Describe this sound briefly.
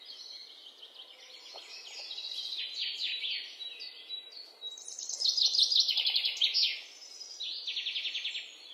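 Birdsong.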